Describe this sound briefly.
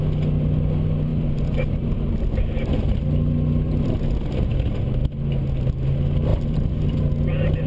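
Ford Raptor pickup's engine running as the truck drives a dirt track, heard from inside the cab, its pitch rising and falling several times with the throttle over a steady low rumble.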